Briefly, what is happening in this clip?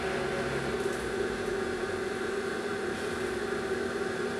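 A steady mechanical hum with a few faint ticks.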